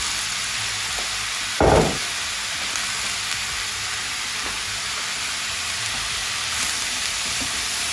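Stir-fry sizzling steadily in a hot pan, with one loud knock about one and a half seconds in and a few faint clicks.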